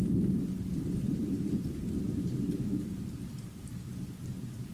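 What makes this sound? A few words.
thunder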